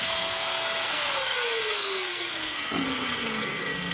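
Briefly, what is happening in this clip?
Angle grinder cutting into aluminium framing.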